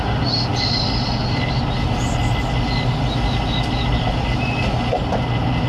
a, Cra., Medellín, Antioquia, Colombia - Tienda
Información Geoespacial
(latitud:, longitud: )
Ciudadela San Michel, tienda
Descripción
Sonido Tónico: aire acondicionado
Señal Sonora: señora de la tienda hablando
Micrófono dinámico (celular)
Altura: 2,21 cm
Duración: 3:00
Luis Miguel Henao
Daniel Zuluaga
Valle de Aburrá, Antioquia, Colombia